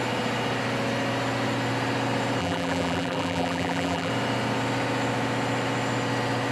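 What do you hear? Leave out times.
Loud, steady drone of a ship's marine diesel engine and the port shaft generator it drives, running on load test.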